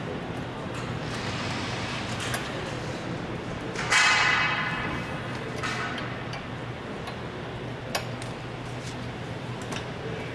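Hand metalwork at a steel bench vise: light metallic clicks and taps as a wrench turns the bolt of a lightening-hole flanging die. About three and a half seconds in, a loud metal clang rings on for about a second. A steady low hum runs underneath.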